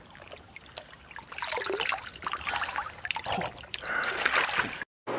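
Lake water splashing and dripping as a Lahontan cutthroat trout is handled at the water's edge, in uneven swells. Near the end it cuts off abruptly and gives way to a steady low hum.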